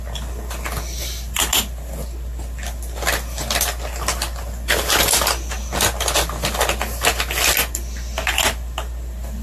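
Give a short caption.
Makeup palettes and packaging being handled: intermittent plastic rustling and crinkling with sharp clicks.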